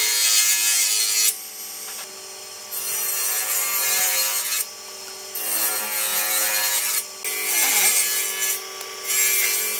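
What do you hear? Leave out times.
Table saw running, its blade cutting notches into small wooden strips in a dozen or so passes.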